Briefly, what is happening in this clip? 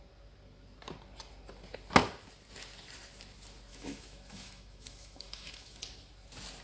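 Cardboard carton of Hot In Cream being handled: scattered clicks, taps and crinkles as the box is turned over in the hands.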